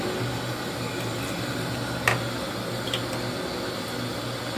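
A pot of lotus-stem curry simmering: a steady low hiss over a constant hum, with one sharp click about two seconds in.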